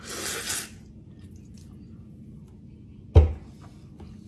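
Noodles slurped into the mouth in one airy, hissing draw lasting about a second. A sharp thump comes about three seconds in.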